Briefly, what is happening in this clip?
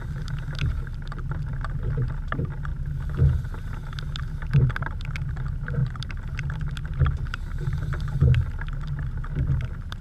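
Heavy rain and wind on a camera in an open fishing boat: a steady wind rumble on the microphone with raindrops ticking on the camera housing, and several louder low thumps scattered through.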